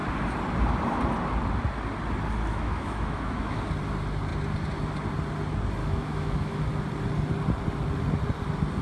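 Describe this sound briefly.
Hanix H17D mini excavator's diesel engine running steadily while the machine digs and lifts soil.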